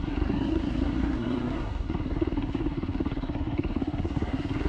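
Beta 390RR single-cylinder four-stroke enduro engine running at steady revs, then easing off to a low, even putter about two seconds in. It picks up revs again near the end.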